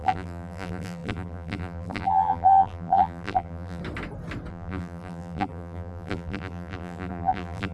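Backyard hens in their coop: irregular sharp taps and clicks, with short bursts of soft clucking near the start and again about two to three and a half seconds in.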